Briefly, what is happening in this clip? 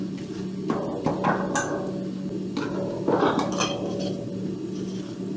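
Gloved hand mixing marinated pork strips in a stainless steel bowl.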